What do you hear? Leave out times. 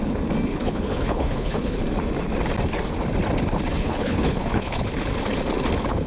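Wind rushing over the microphone of a camera on a moving mountain bike, with rolling noise from the ride underneath.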